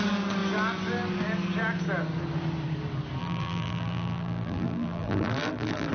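Stock-bodied short-track race car engines running close by the catch fence, the main engine note falling steadily in pitch as the car goes past and eases off. Near the end a second engine sweeps up and back down in pitch as another car passes.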